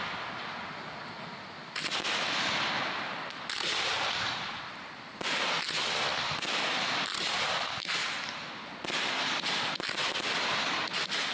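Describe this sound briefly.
A professional fireworks display going off.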